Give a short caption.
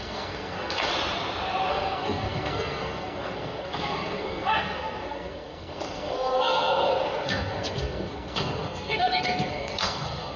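Badminton rally in a large hall.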